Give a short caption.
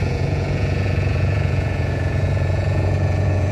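An engine running steadily at idle, a constant low hum with no change in speed.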